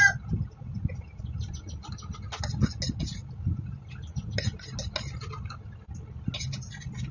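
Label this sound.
rooster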